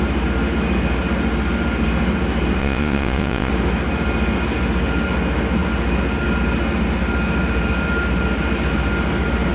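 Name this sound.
barge engine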